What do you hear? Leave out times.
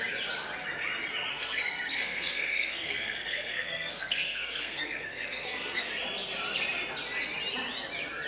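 White-rumped shamas (murai batu) singing without pause: a dense, unbroken run of overlapping whistled and trilled phrases.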